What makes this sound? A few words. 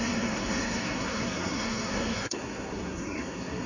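ambient noise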